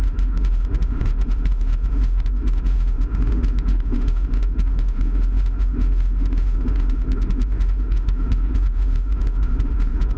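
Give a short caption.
Mountain bike rolling along a gravel track: a steady low rumble of tyre and wind noise on an action camera's microphone, with a constant fine crackle of gravel under the tyres.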